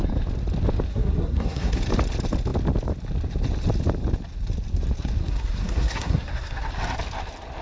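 A downhill mountain bike descending a dirt and gravel trail. Wind buffets the action-camera microphone as a heavy low rumble, over tyre noise and frequent sharp rattles and knocks from the bike.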